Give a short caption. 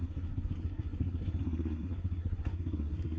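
Motorcycle engine running steadily, a rapid, even pulse that holds its pace without revving.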